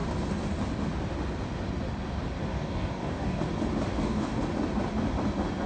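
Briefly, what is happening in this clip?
A freight train passing close by, led by Norfolk Southern and BNSF diesel locomotives.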